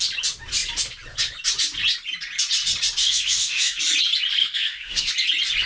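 A flock of budgerigars chattering, a dense run of quick overlapping chirps and warbles with no break.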